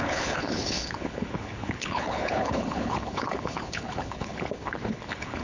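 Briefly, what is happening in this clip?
Close-miked chewing by a person eating: many small wet mouth clicks and soft crunches of a mouthful of food.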